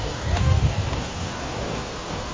Morasko nature reserve, path towards water tanks - meadow ambience
Poznan, Poland